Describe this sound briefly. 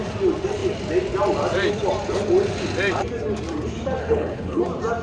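Indistinct chatter of several people in a busy market crowd, with a low steady hum underneath.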